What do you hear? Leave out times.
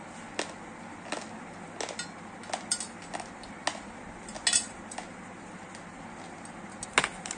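A white ceramic spoon and dry gray clay lumps clicking and knocking against a plastic plate as they are handled.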